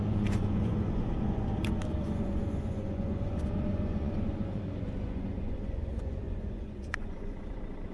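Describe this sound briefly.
Mercedes-Benz Citaro facelift city bus idling at a stop.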